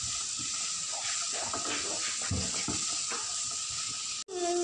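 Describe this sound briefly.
Sliced onions sizzling as they fry in a nonstick kadai, stirred and scraped around the pan with a wooden spatula.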